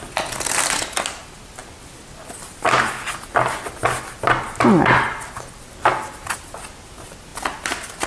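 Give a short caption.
A deck of tarot cards being shuffled by hand: scattered soft taps and slaps as the deck is split and squared.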